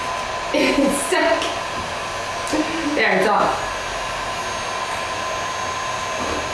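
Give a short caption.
Handheld electric heat gun blowing steadily with a constant whine, used to dry wet acrylic paint on a canvas.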